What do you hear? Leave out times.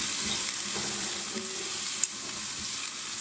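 Chopped onion sizzling in hot oil with garlic and ginger in a stainless steel wok while being stirred with a silicone spatula.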